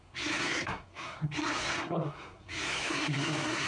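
ROBOTIS OLLOBOT toy robot's small electric drive motors whirring as it drives and turns under phone remote control. The whirring comes in three runs of about a second each, with short stops between, and the last run is the longest.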